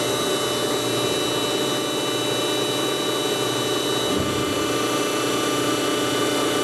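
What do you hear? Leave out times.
SELCO HL7 horizontal baler's hydraulic power unit running, its 15 hp three-phase electric motor driving the pump: a steady machine hum with a constant whine.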